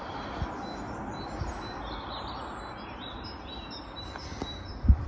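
Steady background noise with small birds chirping on and off, and a few low bumps on the microphone, the loudest near the end.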